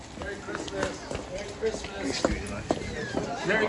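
Indistinct children's voices and scattered footsteps as a group of people walks in through a doorway and along a hallway, with a few sharp knocks among the steps.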